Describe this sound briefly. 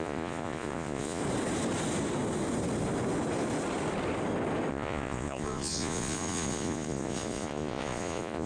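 Double-stack intermodal container train rolling past on curved track: a steady rumble and rattle of wheels and cars.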